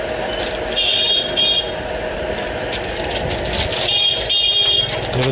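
Road traffic with three short runs of rapid high-pitched vehicle-horn beeps, about half a second in and twice near the end, over a steady tone.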